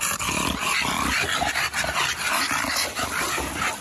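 Bully-breed dogs close by, making a run of short, irregular noises: throaty low sounds mixed with knocks and scuffles.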